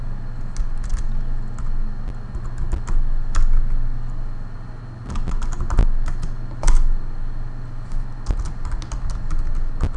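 Typing on a computer keyboard: irregular keystrokes in short runs with brief pauses between them, over a faint steady low hum.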